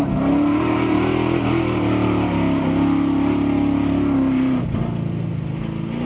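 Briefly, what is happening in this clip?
Off-road race truck engine running hard as it speeds past.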